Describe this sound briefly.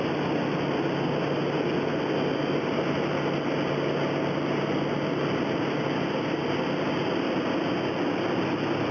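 Quest Kodiak's Pratt & Whitney PT6A turboprop engine and propeller at takeoff power, heard from inside the cockpit: a loud, steady engine-and-propeller noise through the takeoff roll, liftoff and climbing turn.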